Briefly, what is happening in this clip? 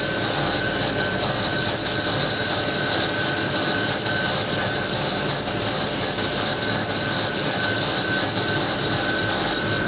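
Tool and cutter grinder's cup wheel running with a steady whine while a 45° chamfer bit is ground against it, a continuous hissing grind with rapid, irregular scratching as the bit is turned against the wheel.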